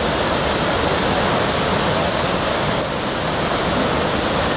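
The Trevi Fountain's cascades of water pouring over its travertine rockwork into the basin: a steady, even rush of falling and splashing water.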